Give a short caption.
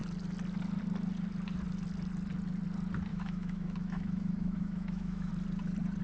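Outboard motor running steadily with a constant low hum, with water trickling and splashing against the boat's hull.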